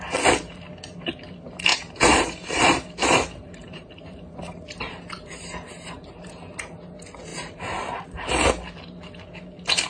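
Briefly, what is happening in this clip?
Someone slurping noodles from a spicy broth, with quieter chewing between.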